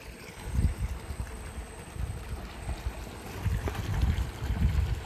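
Water pouring steadily from a 1.5-inch PVC pipe outlet into a swimming pool, a continuous splashing rush of pumped flow. Irregular low rumbles come through about half a second in and again over the last two seconds.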